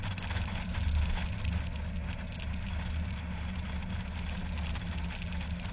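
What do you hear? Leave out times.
Mazda MX-5 Miata driving with the top down: engine running under steady wind and road noise, with a low rumble that swells and fades.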